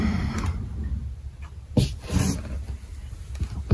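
A few light clicks and a short scuff of handling noise over a low background hum, with one sharp knock near the end.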